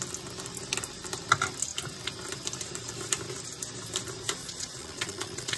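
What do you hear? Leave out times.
320-grit wet sandpaper rubbing over a knife's handle and pins: a steady wet scratching with many small clicks.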